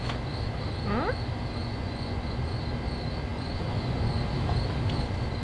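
Crickets chirping steadily over a low rumble, with a short rising squeak about a second in.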